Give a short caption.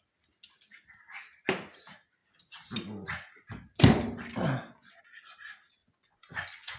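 Two pugs play-fighting on a tile floor, giving short bursts of dog vocalising.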